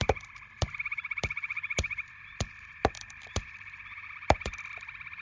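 Frogs and insects calling: a faint, steady high chirring with sharp clicks at irregular intervals of roughly half a second.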